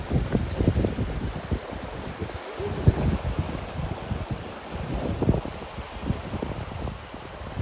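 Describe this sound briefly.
Wind buffeting a smartphone microphone in irregular gusts, a low rumbling that swells and drops, over the rush of a fast mountain river below.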